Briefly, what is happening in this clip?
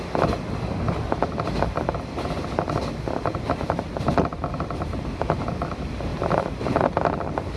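Train running steadily, heard from inside the carriage: a continuous low rumble with irregular rattling and clatter of the wheels on the track.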